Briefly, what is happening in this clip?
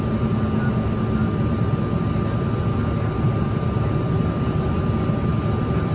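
Airliner cabin noise in flight.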